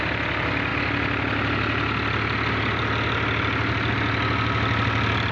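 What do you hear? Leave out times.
New Holland 480 tractor's diesel engine running steadily under load, driving a wheat thresher through its PTO shaft. The thresher's continuous rushing noise runs over the engine's low, even beat.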